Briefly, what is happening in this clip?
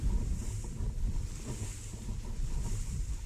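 Wind buffeting the microphone.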